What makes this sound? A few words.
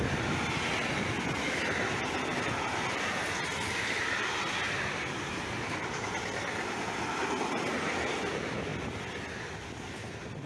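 freight train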